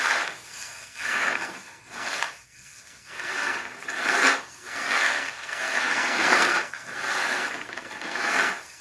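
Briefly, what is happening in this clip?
Homemade paper-plate ocean drum tilted back and forth, its dry filling sliding across the plate in a surf-like hiss.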